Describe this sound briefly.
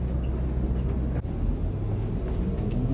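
City bus heard from inside, pulling away.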